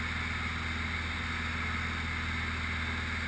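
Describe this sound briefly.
Grob light aircraft's piston engine and propeller droning steadily, heard from inside the cockpit.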